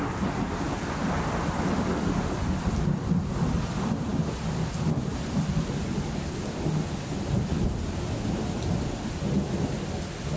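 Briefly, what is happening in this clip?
Steady rain.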